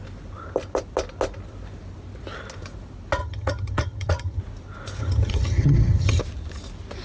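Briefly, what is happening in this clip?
Bulgarian M72 steel helmet being handled, its shell and chinstrap hardware giving sharp metallic clicks and clinks.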